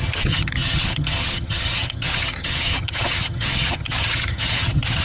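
Aerosol can of enamel spray paint spraying in short passes, a hiss that starts and stops about twice a second.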